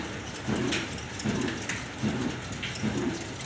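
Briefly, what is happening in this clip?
Old black diesel engine running at slow speed, belt-driving a flour mill.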